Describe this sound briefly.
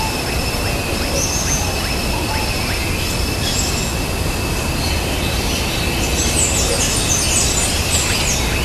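Natural ambience.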